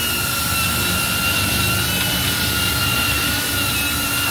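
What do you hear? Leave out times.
DJI Avata FPV drone's ducted propellers whining steadily over a low rumble as it hovers and descends to land under automatic return-to-home.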